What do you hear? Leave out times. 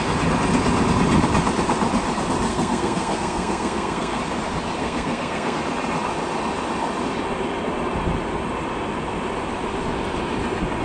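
Paschim Express passenger train passing at speed. A long horn note drops in pitch as the locomotive goes by.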